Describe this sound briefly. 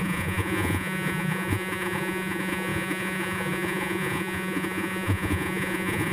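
IMCA stock car's V8 engine running steadily at racing speed on a dirt track, heard from inside the cockpit.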